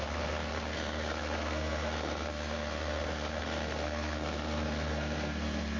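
Valveless pulse jet engine running with a steady, low-pitched drone and a rushing hiss.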